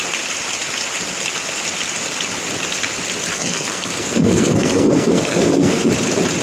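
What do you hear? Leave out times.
Heavy rain falling steadily, with scattered close drops ticking.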